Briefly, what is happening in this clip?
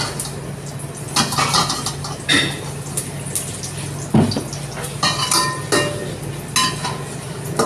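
Metal pans and utensils clinking and knocking on a commercial gas range over a steady low hum.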